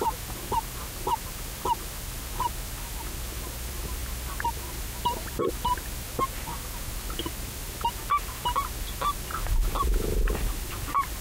(HYDRO) Single frog vocalizations in a pond
It's mating season and there are lots of frogs in this pond. Managed to isolate one frog croaking, with several others squeaking in the background.
Stereo recording made with JrF d-series hydrophones into a Tascam DR-100mkiii thru Hosa MIT-129 Hi-Z adapter.
croak, field-recording, frogs, frog, pond